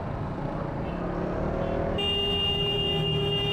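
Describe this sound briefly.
KTM Duke motorcycle engine running at low speed in city traffic, with surrounding traffic noise.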